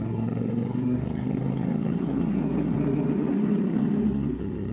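CF Moto 800MT Explore's parallel-twin engine under acceleration, its exhaust note running through a de-cat link pipe fitted in place of the catalytic converter. The pitch climbs steadily for about four and a half seconds, then drops.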